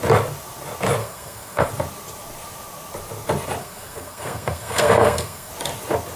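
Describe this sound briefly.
Plastic K'nex rods and connectors being handled and snapped together: faint, irregular clicks and light rattles.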